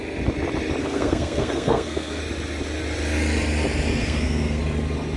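Tour bus engine running, a steady low hum that swells after about a second and eases off near the end.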